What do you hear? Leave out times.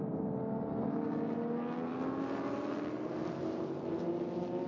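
Drift cars' engines revving up and down on the limiter as they slide.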